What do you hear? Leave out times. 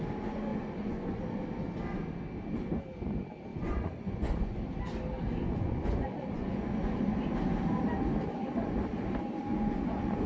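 Kumamoto City Tram 8500-series streetcar running, heard from inside the car: steady rumble and a whine from its nose-suspended traction motor drive, with short clacks from the wheels over the rail.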